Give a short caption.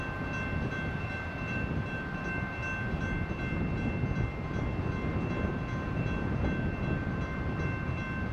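Railroad grade-crossing bell ringing steadily over the low rumble of a freight train of tank cars rolling past.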